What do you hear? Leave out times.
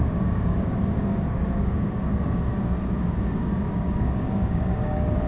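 Inside the cab of an NS ICM (Koploper) electric intercity train running along the line: a steady rumble and drive hum with creaking from the cab.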